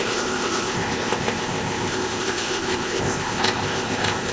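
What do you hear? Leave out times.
A 350-watt Sunbeam MixMaster Heritage Series stand mixer's motor runs steadily at a raised speed with its dough hooks kneading atta dough. A few brief clicks come as a spatula pushes the dough against the steel bowl.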